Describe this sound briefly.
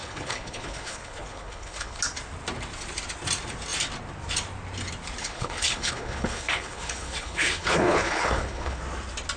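Cables being pulled and handled against the metal of an open PC case: scattered clicks, knocks and rubbing.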